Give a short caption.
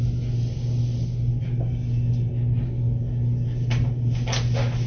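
A steady low hum.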